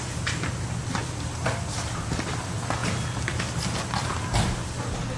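Footsteps: sharp, irregular steps about twice a second, over a steady low hum.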